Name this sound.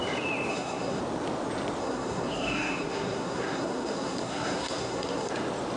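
outdoor ambience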